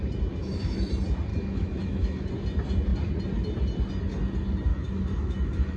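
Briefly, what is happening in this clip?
Loaded sand freight cars rolling past steadily: a continuous rumble of wheels on the rails with clickety-clack over the rail joints.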